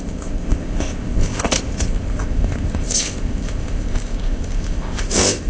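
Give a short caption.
Close-miked eating: wet chewing, mouth smacks and slurps of cheese-sauced instant fried noodles, as many short sharp clicks.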